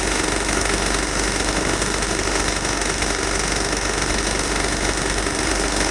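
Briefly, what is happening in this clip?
An engine running steadily, with a fast, even low pulse.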